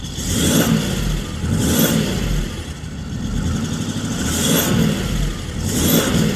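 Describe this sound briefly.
Audi A8 4.2 TDI V8 diesel revving through an aftermarket exhaust. It is blipped several times in short rises and falls.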